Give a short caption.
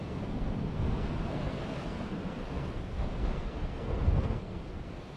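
Caribbean surf breaking against limestone cliffs and surging into a narrow rocky inlet.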